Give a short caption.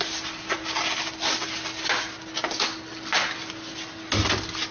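Abrasive scrubbing of a rusted steel helmet shell by hand.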